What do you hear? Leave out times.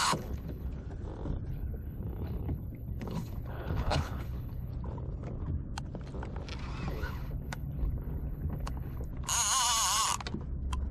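Conventional fishing reel's drag buzzing as a hooked fish pulls line off.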